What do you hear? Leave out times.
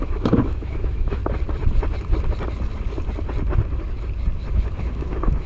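Wind buffeting the microphone as a steady low rumble, with small waves lapping and splashing against the hull of a small boat on a choppy sea.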